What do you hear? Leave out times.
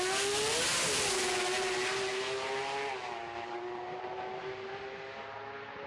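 Drag-racing cars accelerating hard down the strip, engines at high revs, their pitch dipping and climbing again several times.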